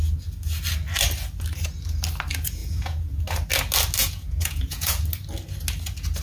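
MRE entrée retort pouch being slit open with an M4 bayonet blade and pulled apart: a run of short scraping, tearing and crinkling sounds from the foil-laminate pouch, over a low steady hum.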